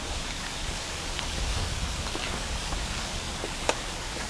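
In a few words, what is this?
ambience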